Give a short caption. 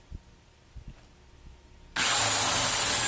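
Small corded electric drill with a step bit boring out the tuner holes of a maple guitar headstock.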